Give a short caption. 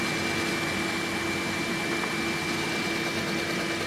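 A drill press spins a wooden pipe blank while sandpaper is held against it, with a dust-extraction vacuum running at the work.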